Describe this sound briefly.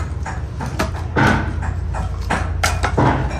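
Scattered clicks and knocks of cooking work, over a steady low rumble.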